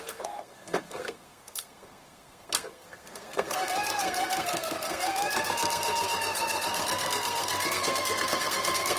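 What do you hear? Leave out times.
Electric sewing machine stitching a fabric strap.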